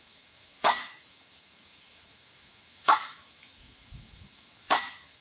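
Three sharp knocks of a rubber mallet striking the top of a water-filled glass beer bottle, about two seconds apart, each with a brief ring. The blows send a pressure pulse through the water meant to knock the bottom out; no breaking is heard.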